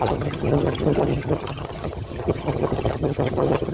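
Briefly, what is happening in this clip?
Water splashing and lapping along the hull of a small wooden sailing dinghy under way, mixed with wind buffeting the microphone.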